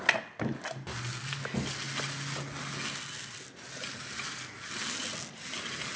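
Paint roller worked in a paint tray with a few sharp clicks, then rolled across a wall, its nap spreading wet paint with a steady rough hiss that swells and fades with each stroke.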